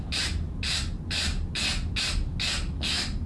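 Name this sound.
ratchet wrench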